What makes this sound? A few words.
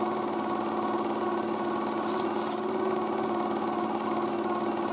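film projector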